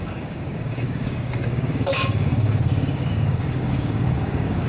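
A motor vehicle engine running close by, its low rumble swelling around the middle, with one sharp knock about two seconds in.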